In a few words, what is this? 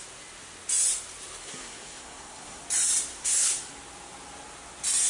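spray can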